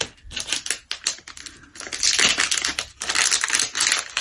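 A small plastic jewellery packet crinkling and rustling as it is handled, loudest about halfway through, after a few light taps.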